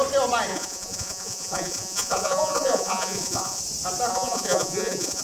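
A steady, high chorus of crickets chirping, with a voice speaking in short phrases over it.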